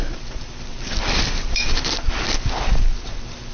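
A few light taps and clinks of a watercolour brush against the painting gear, one of them with a short high ring a little under two seconds in.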